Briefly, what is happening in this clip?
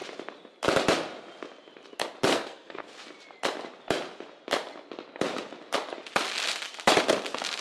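Fireworks and firecrackers going off: a rapid, irregular series of loud bangs and sharp cracks.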